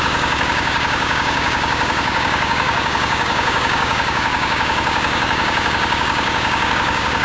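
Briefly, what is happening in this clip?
Small diesel engine with a big flywheel running steadily, belt-driving a flat-die pellet mill as feed mash is pressed into pellets, with a steady whine running along with it.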